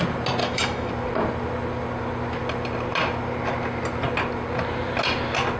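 Scattered light clicks and taps of small metal parts being handled against an aluminium frame, as a screw or nut is fitted by hand, with two louder clicks about three and five seconds in. A faint steady hum runs underneath.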